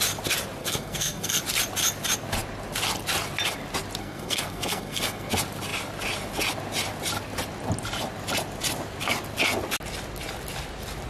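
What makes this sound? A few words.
brush scrubbing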